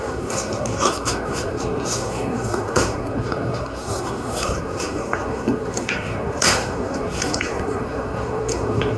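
Shetland sheepdog gnawing a cow-horn chew: faint, irregular clicks and scrapes of teeth on the hard horn, with one sharper crack about six and a half seconds in.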